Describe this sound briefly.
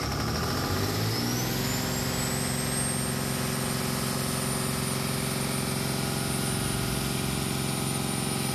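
2005 Cummins ISB 5.9 inline-six turbo-diesel running at raised revs with a high whine.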